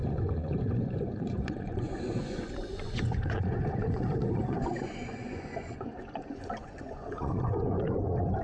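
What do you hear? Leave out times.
Scuba diver breathing through a regulator underwater, heard through a GoPro's waterproof housing.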